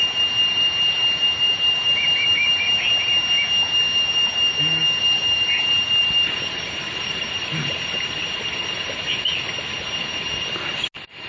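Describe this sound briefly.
Insects outdoors making one steady, high-pitched, whining drone that is louder in some stretches than others.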